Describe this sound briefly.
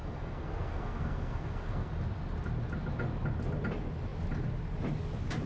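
Gondola ride: a steady low rumble.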